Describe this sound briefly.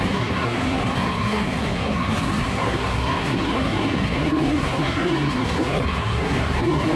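Crowd ambience: many people talking indistinctly at a distance over steady city background noise.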